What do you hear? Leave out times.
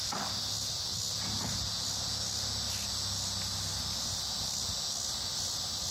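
Steady high-pitched chorus of chirring insects.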